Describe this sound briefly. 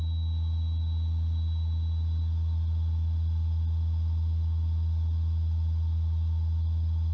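Micro gas turbine running on its test rig.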